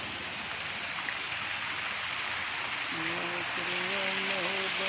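Park fountain jets splashing into a pool: a steady rush of falling water. About halfway through, long held pitched notes come in over it.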